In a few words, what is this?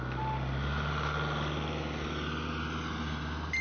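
engine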